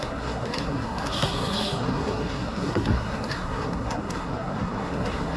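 Wind buffeting the microphone over open sea, a steady low rumble, with scattered small clicks and taps through it and a brief hiss about one and a half seconds in.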